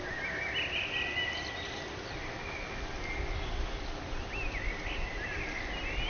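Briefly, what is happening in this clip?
Background nature ambience: birds calling in short chirps that rise and fall, in several clusters, over a low steady rumble.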